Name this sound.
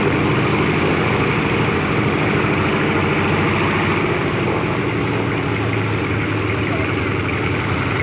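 seaplane engine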